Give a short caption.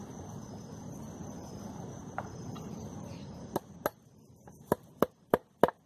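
Steady insect chirring for most of the time.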